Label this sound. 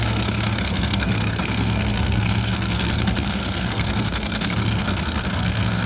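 race car engine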